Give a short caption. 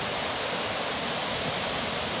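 Water pouring over a river weir and churning in the weir pool below: a loud, steady rush.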